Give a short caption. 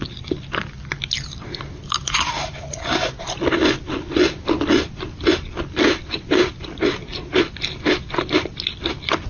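Close-miked eating: a round chocolate-coated crispy biscuit bitten and chewed.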